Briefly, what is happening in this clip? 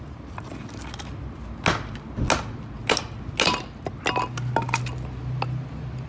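Firewood being split into kindling by hand with a tool.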